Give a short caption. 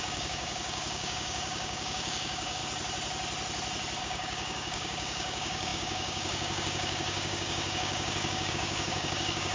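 Large band sawmill running steadily as a long teak beam is fed through the blade. A constant droning hum with a fine, even low pulse carries a steady high whine over it.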